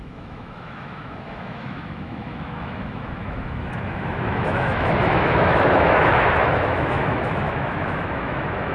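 Business jet's turbofan engines on the runway: a steady jet noise that builds to its loudest about two thirds of the way through, then fades.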